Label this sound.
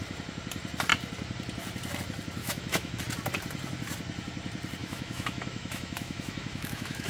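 bamboo slats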